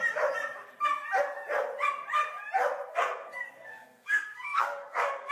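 Dog barking over and over in a steady run, about three barks a second.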